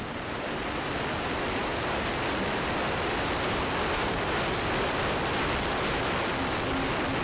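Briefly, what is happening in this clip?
Steady rush of airflow over the onboard camera mixed with the electric ducted fan of a Freewing Mirage 2000 RC jet in fast flight. Two brief chirps come later on.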